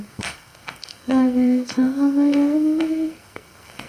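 A woman humming a tune: a short note at the start, then a longer one that steps slightly up in pitch before trailing off. Sharp clicks of tarot cards being shuffled and flicked come through it, the loudest about half a second in.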